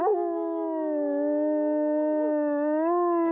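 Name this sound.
dog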